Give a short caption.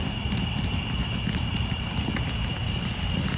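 Ground fountain firework hissing and crackling as it sprays sparks.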